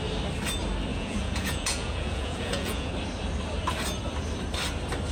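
Metal spatula scraping and clicking on a flat steel griddle, several short irregular scrapes over a steady low rumble.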